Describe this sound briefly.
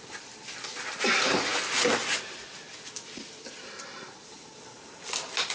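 Heavy cardboard boxes of glazed porcelain tile being set down and stacked on a plywood sheet: cardboard rustling and scraping.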